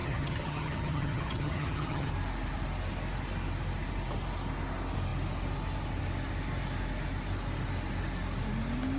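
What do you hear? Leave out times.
Nova Bus LFS transit bus running steadily with a low, even drone.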